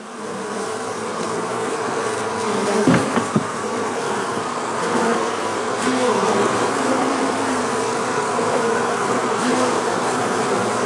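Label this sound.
honeybees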